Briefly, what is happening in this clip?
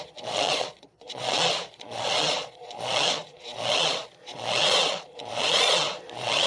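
A 2-inch bi-metal hole saw on a corded drill cutting through a plastic bumper air dam.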